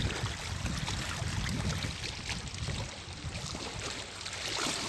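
Wind buffeting the microphone in a low, uneven rumble, over choppy water lapping against the rocks of the shore.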